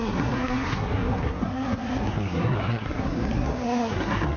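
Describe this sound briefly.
Drone's motors and propellers whining steadily, the pitch wavering up and down as the motors change speed, with wind buffeting the microphone.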